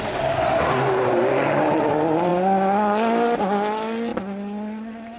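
Citroën C3 WRC rally car's turbocharged 1.6-litre four-cylinder pulling out of a bend at full throttle, its engine note climbing steadily with two quick upshifts, each with a sharp crack, about three and a half and four and a half seconds in. The sound fades as the car drives away.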